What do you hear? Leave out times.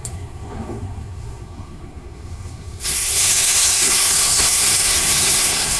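Hot sugar syrup poured into a kadhai of wheat flour roasted dark brown in ghee, hissing and sizzling loudly as it hits the hot flour.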